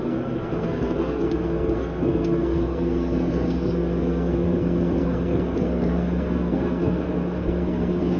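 Car engine hum and tyre noise heard from inside a moving car, steady while cruising along the road.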